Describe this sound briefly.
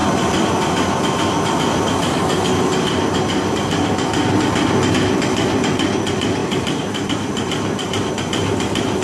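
Bread snack food machine running steadily: a continuous mechanical clatter of rapid ticks over a steady motor whine.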